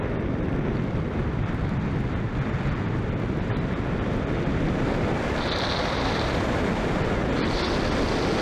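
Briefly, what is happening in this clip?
Steady rush of airflow over the onboard camera microphone of a model glider being towed in flight.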